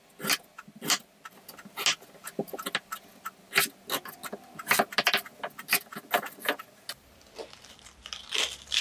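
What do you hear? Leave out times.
Kitchen food-preparation sounds.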